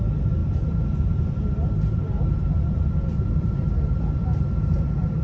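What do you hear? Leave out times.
Airliner cabin noise while taxiing: the steady low rumble of the jet engines and rolling airframe, with a thin constant whine over it.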